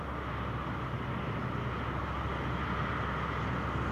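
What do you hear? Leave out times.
Two CSR class (SDA-1) diesel-electric locomotives heading a container freight train, engines running as the train approaches.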